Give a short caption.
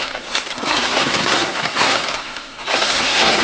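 Palm fronds rustling and crackling as they are handled and pressed onto a bamboo roof frame as thatch: a dense, continuous rustle full of small crisp snaps.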